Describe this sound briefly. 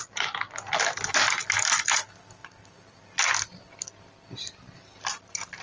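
Glass marbles clicking and clattering against each other and the plastic as they are scooped by hand into a toy dump truck's bed.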